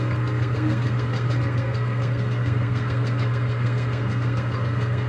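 Metal lathe running steadily, spinning a motor armature while a high-speed steel tool takes light cuts on its worn copper commutator. A steady low hum with a fast, even ticking over it.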